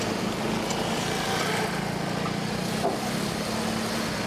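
Steady city street traffic noise under a constant low hum, with a single sharp click about three seconds in.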